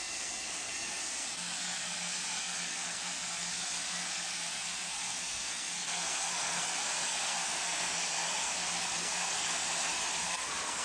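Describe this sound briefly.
Fountain jets splashing into their basins: a steady rush of falling water whose character shifts abruptly several times.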